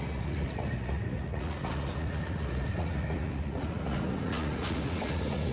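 Freight train's wagons rolling past close by: a loud, steady rumble of steel wheels on rail, with the wheels clacking at irregular intervals.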